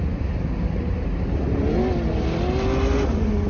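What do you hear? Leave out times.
Funco FD9 sand car's twin-turbo LS V8 engine revving hard as the car accelerates across the sand, its pitch climbing and falling again and again as it pulls through the gears.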